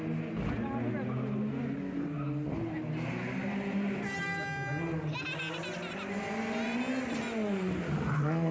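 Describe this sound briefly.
Rally car engine revving hard, its pitch climbing and dropping again and again through the gearchanges as the car drives the stage.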